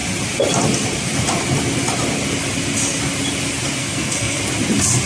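Steady hum of a powered industrial heavy-thread sewing machine, standing idle rather than stitching. A sharp click comes a little under half a second in, and a short click with a brief hiss comes near the end.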